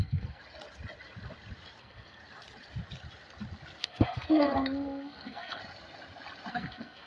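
Water splashing and sloshing as a man wades and lunges through a shallow river, with a few low thuds and a short held call about halfway through.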